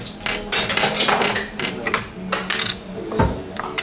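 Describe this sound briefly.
Wooden backgammon checkers clicking and clacking on the board as they are moved by hand, in a string of separate sharp clicks.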